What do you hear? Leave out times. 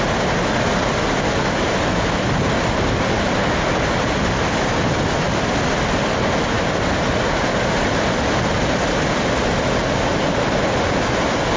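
Steady, loud rush of floodwater pouring through a dam's open spillway crest gates, an even unbroken roar of falling water.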